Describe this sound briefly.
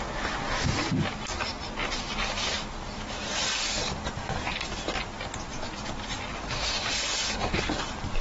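Paper rustling as printed sticker sheets are slid out of a cloth tote bag and handled, with light taps and handling noises between the rustles.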